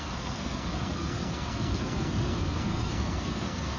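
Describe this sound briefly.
Heavy thunderstorm: steady rain with rolling thunder.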